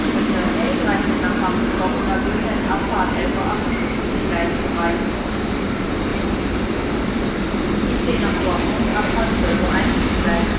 At the tracks at Hagen main station. Here standing under the openn sky. A train driving in the station and an anouncement.
soundmap d - topographic field recordings and socail ambiencs
Hagen, Germany, 20 November 2013, 11:40